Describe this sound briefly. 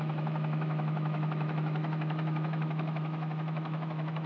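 Light helicopter in flight: a steady engine drone with a rapid, even chop from the rotor.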